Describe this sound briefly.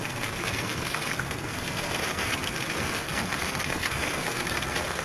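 Mountain bike riding down a wet, rocky, muddy trail: a steady rush of wind on the microphone over tyres running through water and rattling over stones.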